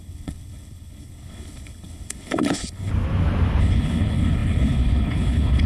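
A short, loud crackling burst about two and a half seconds in, then steady outdoor wind noise on the microphone with a low rumble.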